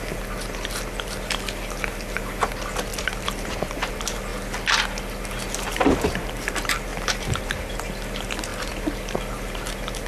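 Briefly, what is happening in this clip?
Red Abyssinian cat licking paste treat from a squeezed tube: many small, irregular wet licking and mouth clicks.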